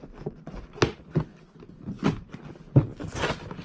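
Cardboard Lego box being opened by hand: sharp clicks about a second in and again near three seconds as the flap is pried loose, then a short scraping rasp of cardboard.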